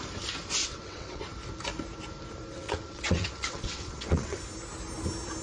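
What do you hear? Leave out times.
A few faint knocks and clatters of handling as the tail-light opening on the liftgate is cleaned.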